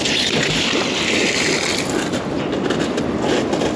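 A thrown fishing magnet splashing into the water: a deep plop under a second in, followed by a brief spray hiss. Then the rustle and soft clicks of its rope being hauled back in hand over hand with gloves.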